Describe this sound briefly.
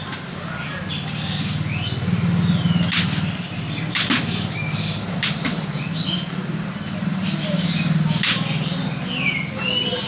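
Sharp, scattered clicks and taps of a steel spoon and a metal dumpling mould against a brass bowl as dough is filled and folded.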